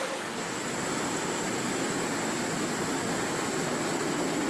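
Steady outdoor background noise: an even hiss with no distinct events and no clear voices.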